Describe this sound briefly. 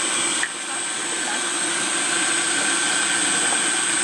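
Electric kitchen mixer (food processor) motor running steadily, mixing the yellow cake batter, with a constant high whine.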